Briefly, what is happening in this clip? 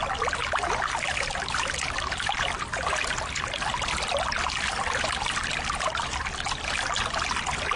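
A thin stream of water trickling and splashing onto plastic toy vehicles and wet concrete, rinsing off caked mud. Steady and unbroken.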